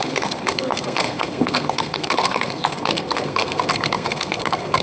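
Hooves of several horses, a racehorse and its lead ponies, clip-clopping at a walk on hard pavement: a quick, uneven run of sharp hoof strikes.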